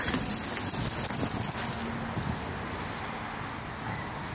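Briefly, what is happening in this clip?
A child's plastic tricycle rolling over a concrete path.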